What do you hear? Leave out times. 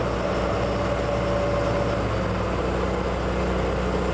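Dive boat's engine running steadily underway, with wind and rushing water around the hull.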